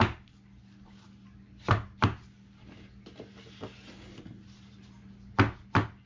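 Two wooden soap loaf molds with silicone liners, full of fresh cold process soap batter, banged down on a table: sharp thumps in twos and threes, two at the start, two about one and a half seconds in and three near the end. The banging settles the batter and knocks out trapped air.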